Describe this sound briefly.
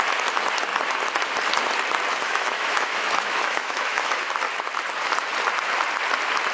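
Concert audience applauding, a dense, steady clapping from many hands.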